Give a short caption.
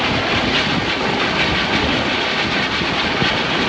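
U.S. Coast Guard helicopter's rotors beating in a fast, steady chop over a rushing whoosh, holding even throughout.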